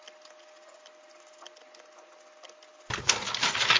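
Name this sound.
paper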